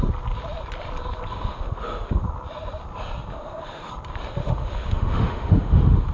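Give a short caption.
Mountain bike climbing a rocky dirt singletrack: a continuous rumble of wind and tyres on the microphone, broken by scattered sharp knocks and rattles as the bike rides over rocks.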